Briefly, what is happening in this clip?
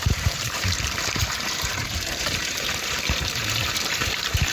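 A stream of tap water pouring into a steel basin while clothes are hand-washed in it, with splashing and sloshing of wet cloth.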